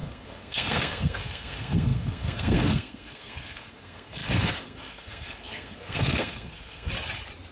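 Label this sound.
scythe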